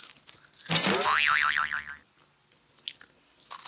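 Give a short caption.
Close-miked crunching and chewing of crispy puffed junk-food snacks, bitten and chewed right at a clip-on microphone. Two short wobbling pitched tones cut in over it.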